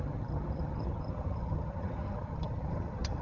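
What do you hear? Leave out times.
Fat-tire e-bike riding on pavement: steady low wind rumble on the camera's microphone and tyre noise.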